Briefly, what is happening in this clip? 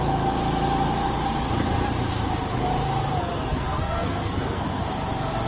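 Go-kart motor running on track, a steady whine that dips briefly in pitch a few times.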